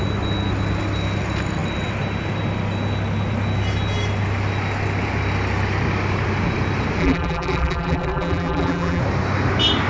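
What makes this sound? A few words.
vehicle engine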